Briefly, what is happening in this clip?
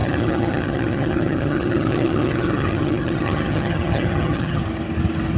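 Diesel-electric-hauled passenger train running along the track, heard from a coach window.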